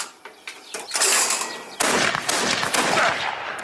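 A clay target thrower clicks faintly, then a matchlock harquebus fires: a rush of noise builds about a second in, and the loud shot comes about two seconds in, its noise lasting over a second as it dies away.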